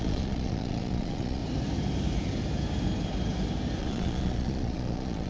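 Steady background noise, an even hiss with a low rumble beneath it, unchanging throughout.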